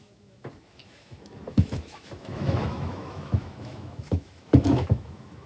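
A few dull knocks and thumps with rustling between them, from a person moving about close to the microphone.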